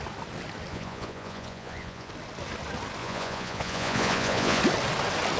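Sea waves washing and splashing among shoreline boulders, a steady rush that swells into a louder surge about three and a half seconds in.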